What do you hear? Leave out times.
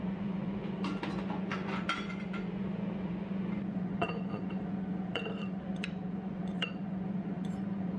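Beaten egg sizzling as it is poured into hot oil in a nonstick frying pan, over a steady low hum, with occasional clicks and clinks.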